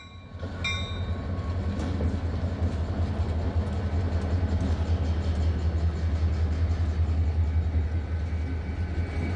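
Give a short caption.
A diesel-hauled freight train passing close by.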